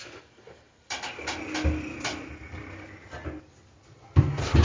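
A series of knocks, clicks and bumps from someone moving about and handling things, with a couple of heavier thumps about four and a half seconds in.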